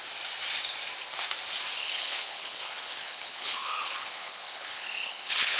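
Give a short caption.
Peanut plants being pulled up by hand and handled.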